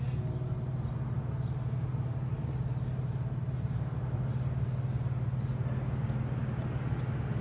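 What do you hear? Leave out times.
An aircraft passing overhead.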